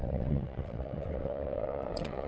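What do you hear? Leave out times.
Steady low rumble with a few faint clicks scattered through it.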